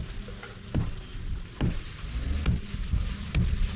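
Five sharp knocks at an even pace, a little more than one a second, like repeated blows of a tool, over a steady low hum.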